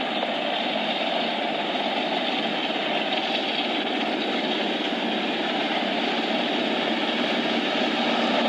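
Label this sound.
diesel locomotive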